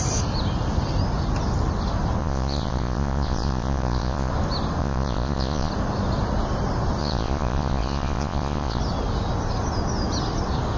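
Steady low rumbling noise with small birds chirping in short, scattered calls throughout.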